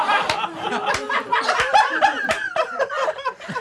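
Several people laughing together, their voices overlapping in bursts of chuckles and cackles.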